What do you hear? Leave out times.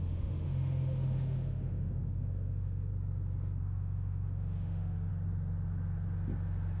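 S54 3.2-litre straight-six in a BMW E46 wagon, heard from inside the cabin. It idles steadily.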